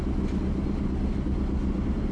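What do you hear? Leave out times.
Caterpillar C13 ACERT diesel engine of a 2009 NABI 416.15 (40-SFW) transit bus, heard from the rear seat inside the bus, running with a steady low drone.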